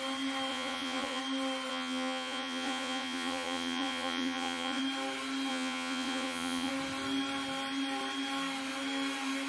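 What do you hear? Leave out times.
Electric sheet sander running steadily as its pad is worked over body filler on a car door panel. A steady motor hum with a thin high whine above it.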